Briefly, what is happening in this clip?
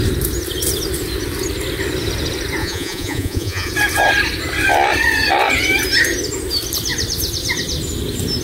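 Young common raven giving short throaty calls and chatters in several scattered bouts, one of them a longer call that bends in pitch.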